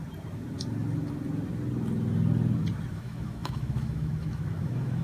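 A low motor-like hum, possibly from an engine, that swells for a couple of seconds and then settles, with a few light clicks, which the stills suggest come from a plastic spoon against a takeaway box.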